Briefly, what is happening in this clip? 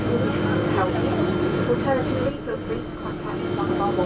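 Steady drone inside the cabin of a Boeing 777 taxiing with its GE90 turbofans near idle, under indistinct chatter of passengers' voices.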